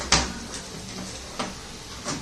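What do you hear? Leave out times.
Scattered clicks and knocks as a replacement LED TV display panel is handled and seated into the TV's frame.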